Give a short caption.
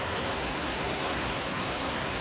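Steady rush of water from an artificial rock waterfall pouring into a shallow wading pool, with faint children's voices now and then.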